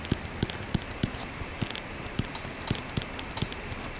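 Stylus tip tapping and clicking on a tablet screen while handwriting: about ten sharp, irregularly spaced ticks.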